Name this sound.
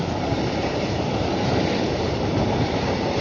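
freight train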